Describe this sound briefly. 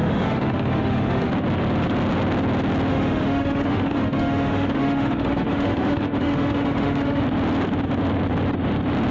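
Motorcycle engine running steadily at cruising speed, with wind rushing past. The engine hum holds one pitch with no revving or gear changes.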